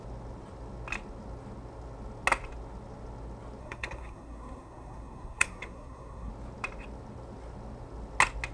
Sound effects > Objects / House appliances
OBJFash-Blue Snowball Microphone, MCU Sunglasses, Closed Frame, Pick Up, Set Down, Drop Nicholas Judy TDC
Closed framed sunglasses pick up, set down and drop.